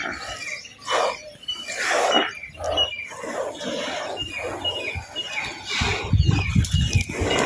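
Water buffaloes swimming in a tank, blowing and snorting breath through their nostrils in repeated short gusts, with water lapping. Short high chirps repeat in the background, and a low rumble comes in about five and a half seconds in.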